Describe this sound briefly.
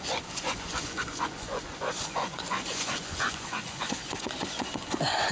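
Labrador retriever and her puppy snuffling with their noses at the ground.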